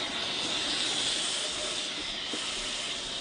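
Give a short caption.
Vacuum cleaner running with a steady hiss and a high whine as its nozzle sucks dust out of the inside of a resonator guitar body.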